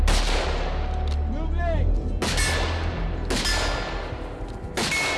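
Four rifle shots about a second apart, from AR-style rifles fired during a bounding drill; some shots are followed by a short ringing tone.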